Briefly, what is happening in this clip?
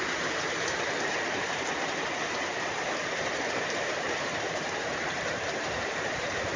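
Heavy rain pouring down steadily, a dense even hiss of falling rain.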